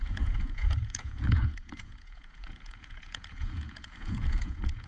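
Wind buffeting the camera's microphone in uneven low rumbling gusts, with scattered light ticks and knocks.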